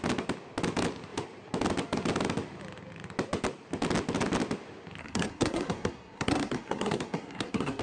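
Fireworks firing in rapid volleys: several sharp bangs a second as shells burst low overhead, in clusters with brief lulls between.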